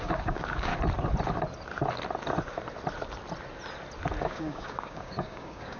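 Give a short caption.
Footsteps in flip-flops on a grassy, stony bank.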